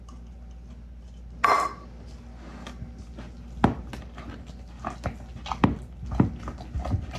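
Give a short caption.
Silicone spatula stirring thick pancake batter in a plastic mixing bowl.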